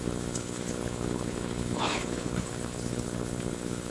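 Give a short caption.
A steady low buzzing hum with many even overtones, unchanging throughout.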